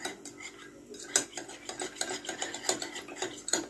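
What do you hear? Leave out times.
Metal teaspoon stirring in a ceramic cup, clinking and scraping lightly against its sides over and over, as cornstarch is dissolved in tap water.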